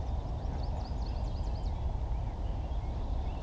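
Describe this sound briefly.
Wind rumbling steadily on the microphone.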